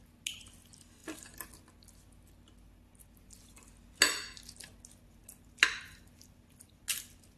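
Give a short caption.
A metal spoon scraping and clinking on a ceramic plate while mixing a saucy salad of bean sprouts, tofu and tempeh, with soft wet squishes between strokes.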